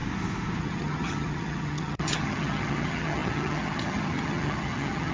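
Heavy earthmoving machine's diesel engine running steadily, with scattered short clicks and knocks. The sound cuts out for an instant about two seconds in.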